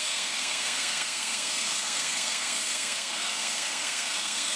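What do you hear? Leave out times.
Eurocopter EC135 medical helicopter idling on the ground with its twin turbine engines and rotor running, a steady rushing sound with a high turbine whistle over it.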